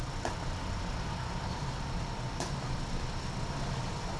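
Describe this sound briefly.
Calico cat purring as her chin and neck are scratched: a steady low rumble.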